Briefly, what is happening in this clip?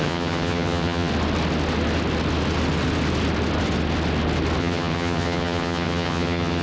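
Wind rushing hard over a wing-mounted camera on a Cessna 152 in flight, with the steady low drone of its engine and propeller underneath, unchanging throughout.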